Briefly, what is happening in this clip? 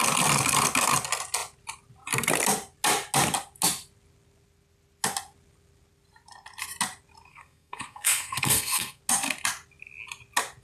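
Empty clear plastic bottle crinkling and clicking as a toddler squeezes and turns it in her hands. The clicks come in irregular clusters.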